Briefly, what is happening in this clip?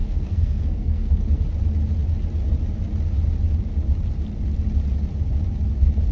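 Steady low rumble of a car driving on an expressway in the rain, engine and tyres on the wet road.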